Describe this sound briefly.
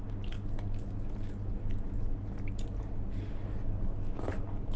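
Fingers mixing cooked rice with dal on a steel plate, close-miked: wet squishing with frequent sharp little clicks, over a steady low hum.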